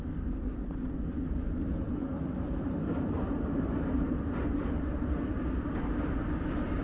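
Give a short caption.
Metro train running at speed, heard from inside the carriage.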